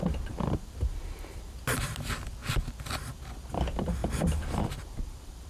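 Handling noises: scattered clicks, light knocks and rustling, with a cluster of sharp clicks about one and a half to two and a half seconds in.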